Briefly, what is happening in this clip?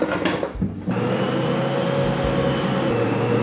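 A plastic lid clatters and clicks into place on the bowl of a Bosch stand mixer.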